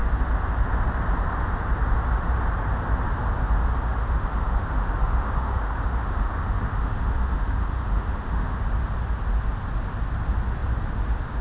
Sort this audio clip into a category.
Soundscapes > Nature